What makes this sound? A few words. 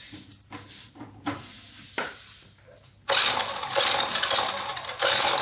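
RC car motor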